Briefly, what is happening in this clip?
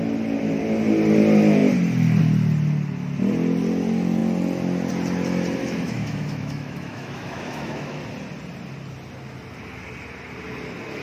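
A motor vehicle driving past.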